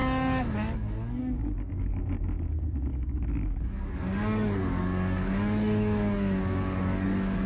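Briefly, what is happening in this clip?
Snowmobile engine running hard at high revs, its pitch rising and dipping as the throttle changes.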